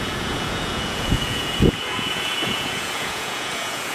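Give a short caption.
Twin-engine jet airliner on its takeoff roll, heard from a distance as a steady engine rumble.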